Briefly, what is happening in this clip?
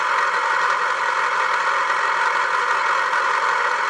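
Steady vehicle engine noise, unchanging in pitch and level.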